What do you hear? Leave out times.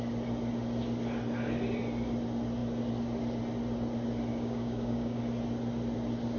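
Steady low electrical hum of two constant tones under an even hiss, unchanging throughout.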